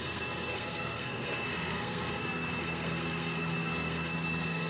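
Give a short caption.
Engine of an off-road side-by-side buggy idling steadily, with a thin steady high whine over the low hum, heard from the driver's seat.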